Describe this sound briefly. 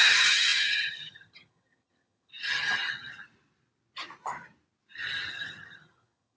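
A man breathing hard during an abdominal exercise.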